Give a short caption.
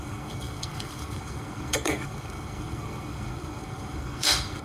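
Cooking sounds at a pot of leeks simmering in water.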